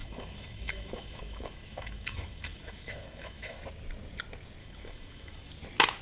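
Close-miked chewing of panipuri: soft mouth clicks and crunches. Near the end, two sharp, loud cracks as a thumb breaks into the top of a crisp puri shell.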